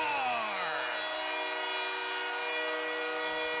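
Hockey arena goal horn sounding one long, steady multi-note blast to mark a goal. A falling tone trails away during the first second.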